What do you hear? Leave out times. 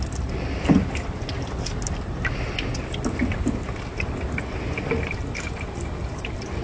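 Water dripping and trickling from a rain barrel tap into a small plastic watering can, a quick irregular patter of drops, with a few louder knocks as the can is handled.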